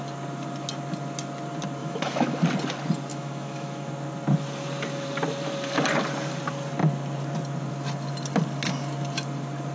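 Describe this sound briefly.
Electric boat motor humming steadily.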